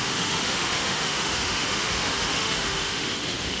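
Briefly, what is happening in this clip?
Steady rushing of a small creek spilling over rocks.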